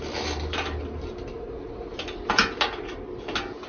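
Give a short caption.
Long-nose pliers clicking and knocking against metal and plastic as a crushed bit of metal on a tumble dryer's front frame is worked back into shape.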